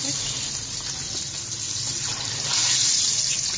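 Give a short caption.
Battered green chillies deep-frying in hot oil in an aluminium wok.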